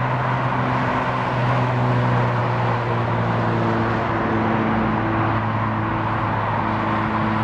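Steady hum of nearby road traffic, a constant rush of tyre noise with engine tones drifting in and out.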